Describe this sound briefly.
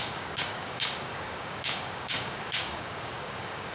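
Repeated sharp hammering knocks of wood striking wood, as a stake or stick is pounded. First a few single knocks.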